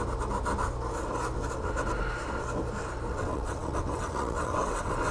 Sound effects > Objects / House appliances
OBJWrite-Blue Snowball Microphone Rolling Ball Pen, Writing Nicholas Judy TDC
A rolling ball pen writing.